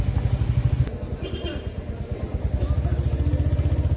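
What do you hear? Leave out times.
Motorcycle engine running as the bike rides slowly through a street, with an even pulsing exhaust beat.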